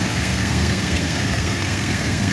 Soundscapes > Urban
by the west fountain of Glen Lake in Pitman, New Jersey 2025 05 13-12 27 37
Recorded in mid-May 2025 by the west fountain of Glen Lake in Pitman, New Jersey.
field-recording, suburban